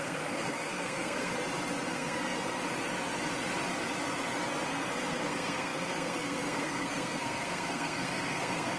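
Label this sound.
forge blower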